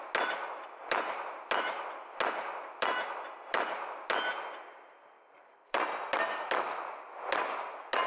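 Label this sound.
pistol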